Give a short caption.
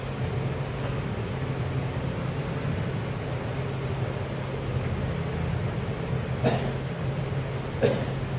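A steady low mechanical hum throughout.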